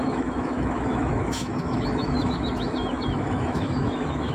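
Concrete mixer truck's engine running steadily with a low hum while the truck unloads at its chute. Birds chirp from about one and a half seconds in, with a sharp click at the same moment.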